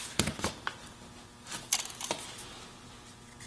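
A few faint, scattered taps and clicks from a tape measure and pencil being handled against an MDF panel, with quiet room tone between them.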